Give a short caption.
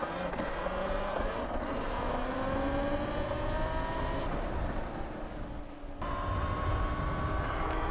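Talaria Sting electric motorcycle's motor and controller whining, the pitch sinking slowly as the bike eases off.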